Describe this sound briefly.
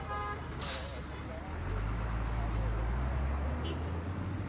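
Heavy road traffic passing close by.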